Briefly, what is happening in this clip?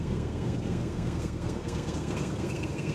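Inside a moving bus.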